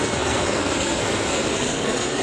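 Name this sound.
jet airliner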